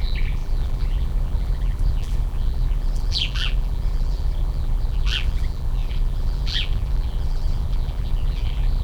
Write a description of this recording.
06:00 Berlin, Tempelhofer Feld